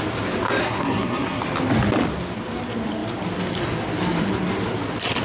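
Clicks and knocks of small plastic parts being handled. A sharp knock about two seconds in is a small clear plastic case being set down on a plastic Beyblade stadium, with a lighter click before it and another short clatter near the end. A steady low hum runs underneath.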